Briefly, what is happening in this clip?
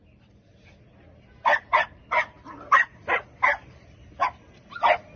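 A dog barking repeatedly in quick runs of short barks.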